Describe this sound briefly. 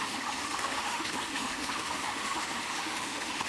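Small forest stream flowing steadily over stones under a small stone bridge, the water sound carrying a slight reverberation from the stone structure.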